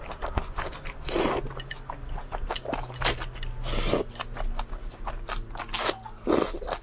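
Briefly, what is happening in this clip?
Close-miked eating sounds of a person slurping and chewing noodles: a steady run of wet mouth clicks and smacks.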